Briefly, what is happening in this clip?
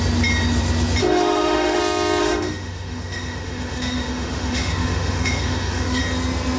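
Steady low rumble of a car travelling alongside a moving freight train.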